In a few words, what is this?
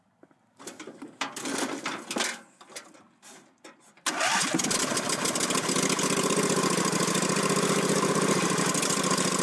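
lawn tractor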